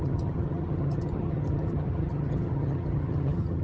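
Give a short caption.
Steady low rumble of road and engine noise inside a car cruising on a motorway.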